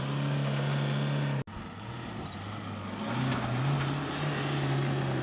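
Isuzu D-Max V-Cross pickup's diesel engine pulling under load as the truck crawls up through a deep dirt rut, its revs rising and falling. The sound cuts out for an instant a little under one and a half seconds in.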